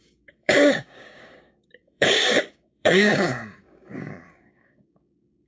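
A man coughing: three loud, short coughs about a second apart, then a fainter fourth.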